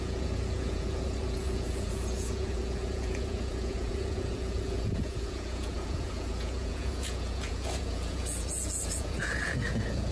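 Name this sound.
rumble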